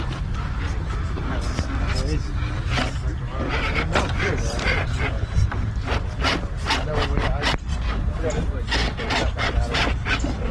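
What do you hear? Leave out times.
Indistinct voices of people talking in the background over a steady low rumble of wind on the microphone. Scattered light clicks and knocks run through it.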